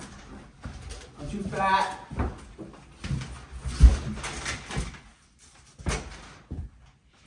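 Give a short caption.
Indistinct voices with scattered knocks and clunks from handling a newly unpacked French-door refrigerator, its doors and drawers opened and shut.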